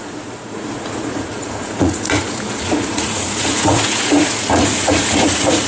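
Perforated steel ladle stirring and scraping thick onion-tomato masala in an aluminium kadai, mixing freshly added spice powders in, over a light sizzle. The scrapes begin about one and a half seconds in and come faster and louder toward the end.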